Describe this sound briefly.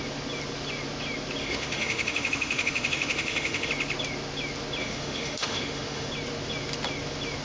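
Outdoor ambience over a steady hum.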